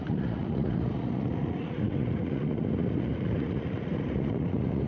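An engine idling steadily with a loud low rumble.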